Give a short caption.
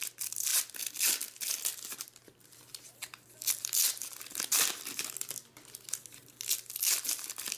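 Foil trading-card pack wrappers being torn open and crinkled by hand, in repeated irregular bursts. A faint steady low hum runs underneath.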